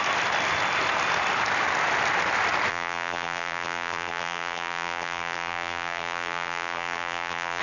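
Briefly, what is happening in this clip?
Large audience applauding steadily.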